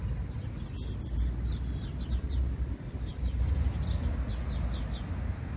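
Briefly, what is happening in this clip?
Steady low outdoor rumble with small birds chirping over it.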